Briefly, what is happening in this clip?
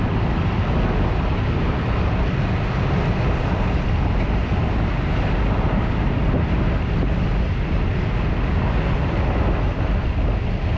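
Steady low rumble of riding a motorcycle through city traffic: engine, tyre and road noise mixed with wind on the microphone, unbroken and even throughout.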